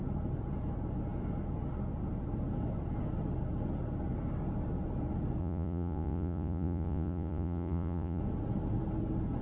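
Car driving at highway speed: a steady rumble of tyres, engine and wind.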